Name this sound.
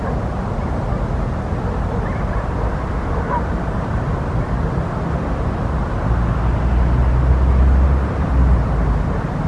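aircraft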